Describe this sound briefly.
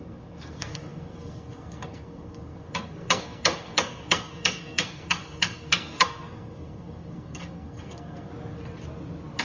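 Hammer tapping a cold chisel against the rusty steel bracket of a vintage parking brake lever assembly, in quick runs of metal-on-metal strikes with pauses between.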